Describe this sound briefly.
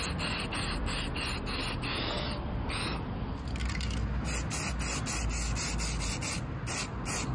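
Aerosol spray-paint can spraying paint onto an alloy wheel, a continuous hiss.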